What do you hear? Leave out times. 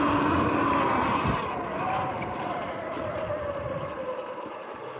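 Sur-Ron X electric dirt bike's motor whine, rising and falling in pitch as the throttle and speed change, over a steady rush of tyre and ground noise.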